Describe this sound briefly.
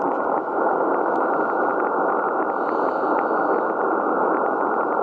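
Icom IC-7600 transceiver receiving the 40 m band in CW mode: steady band-noise hiss with faint static crackles.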